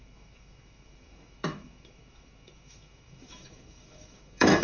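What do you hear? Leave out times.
Kitchen handling sounds at the stove.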